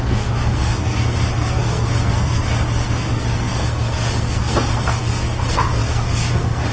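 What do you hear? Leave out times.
Microfibre cloth rubbing over the inside barrel of an alloy wheel in repeated wiping strokes.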